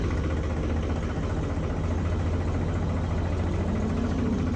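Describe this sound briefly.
A New Holland tractor's diesel engine runs steadily at idle throttle, lugging along under light load as the tractor creeps slowly in reverse gear on the clutch alone.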